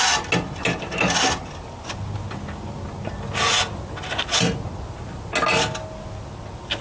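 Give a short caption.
Scattered short metal scrapes, clicks and clinks of a boat trailer hitch being hooked up: the coupler latch locked and pinned, the light plug connected and the safety cables attached.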